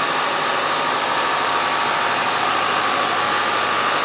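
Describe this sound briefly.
Tractor-drawn Keenan mixer wagon running as it feeds out mixed ration from its side discharge chute: a loud, steady machine drone with a held whine.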